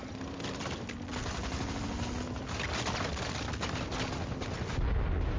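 Film-soundtrack firefight: rapid, overlapping bursts of automatic gunfire, with a heavy low boom about four and a half seconds in.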